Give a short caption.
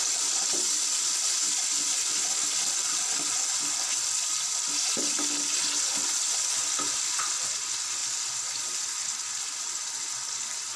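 Chopped tomatoes, green chillies and onions sizzling in hot oil in an aluminium pressure cooker.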